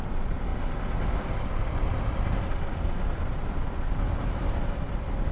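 KTM 390 Adventure single-cylinder motorcycle being ridden at a steady pace, its engine running under a constant rush of wind and road noise on the rider's microphone.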